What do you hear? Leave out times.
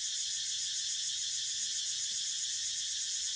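Steady, continuous high-pitched chorus of insects with a fine rapid pulse, over an uneven low rumble.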